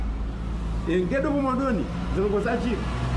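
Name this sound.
male voice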